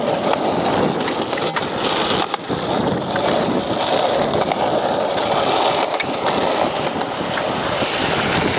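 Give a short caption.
Skateboard wheels rolling over concrete and asphalt in a steady gritty rumble, broken now and then by sharp clacks of the board striking the ground.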